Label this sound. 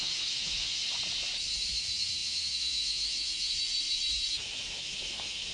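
insects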